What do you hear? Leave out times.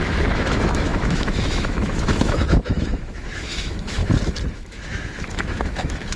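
Wind buffeting the microphone over the tyres of a Commencal Meta HT hardtail mountain bike rolling along a gravel road.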